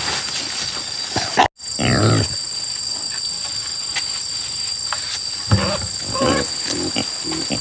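Pigs grunting several times in short low grunts. Just under one and a half seconds in there is a brief, very loud sharp sound that cuts off abruptly. A steady high-pitched whine runs underneath.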